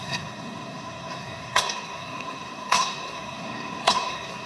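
Three sharp knocks of a wooden stick struck against a pine tree trunk, evenly spaced a little over a second apart: a wood knock, the tree-knocking said to be how Sasquatch call to each other.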